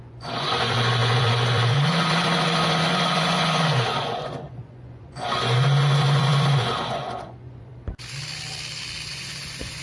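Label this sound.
gearbox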